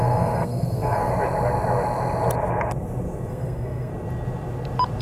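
Freight train cars rolling across a steel bridge: a steady low rumble with wheel noise, the upper part of which fades about three seconds in. Two short high chirps near the end.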